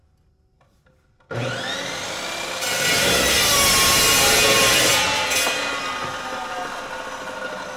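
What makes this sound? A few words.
chop saw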